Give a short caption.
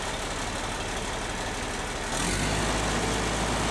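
Case 1570 tractor's turbocharged six-cylinder diesel running at idle.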